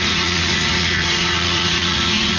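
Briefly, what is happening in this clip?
A large circular sawmill blade ripping lengthwise through a log, a steady dense hiss of the cut, over the steady drone of a 1953 Detroit two-stroke diesel power unit working under load.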